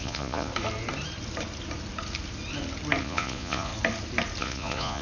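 Garlic and onions sautéing in oil in a nonstick frying pan, sizzling steadily, while a spatula stirs and scrapes them, with sharp clicks of the spatula against the pan from about three seconds in.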